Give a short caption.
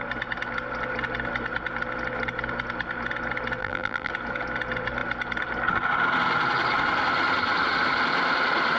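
Drill press boring through hardened steel with a 5/8-inch carbide-tipped masonry bit: a steady high-pitched whine from the bit cutting.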